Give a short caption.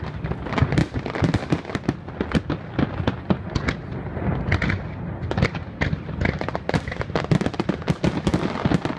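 Fireworks display: a dense barrage of aerial shells bursting in rapid, overlapping bangs with crackling.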